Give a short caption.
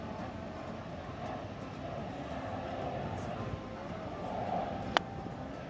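An airplane passing overhead, a steady drone.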